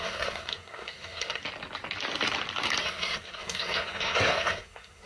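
Plastic packaging bags crinkling and rustling as they are handled, with a louder rustle a little after four seconds in and a short lull near the end.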